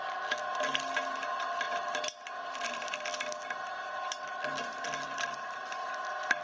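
Filamaker shredder running with a steady whine from its drive while its rotating cutter blades crunch and crack PEZ candy and its packaging, with many sharp snaps. The sound drops out briefly about two seconds in.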